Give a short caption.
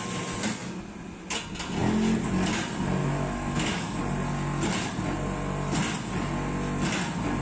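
Automatic concrete block making machine running.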